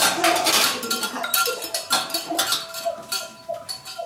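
Large metal bowl tapped and rattled from inside with a metal tube and a thin stick: a run of quick, irregular clicks and knocks, with the bowl's ringing tones held under them. The taps thin out toward the end.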